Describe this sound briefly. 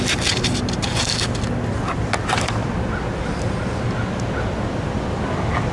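Rustling and crackling of dry leaves and ivy being brushed.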